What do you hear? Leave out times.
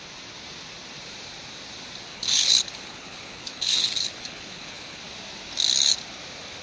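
Steel carabiner sliding along a via ferrata's twisted steel wire cable, giving six short rasping scrapes over a faint steady hiss.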